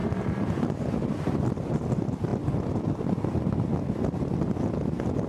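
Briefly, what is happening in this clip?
A car being driven along a road: engine and tyre noise with wind rushing over the microphone. It opens with a brief rising engine rev.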